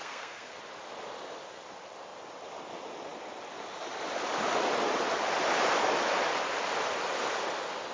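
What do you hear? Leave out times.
Ocean surf: waves wash in and recede in two slow swells.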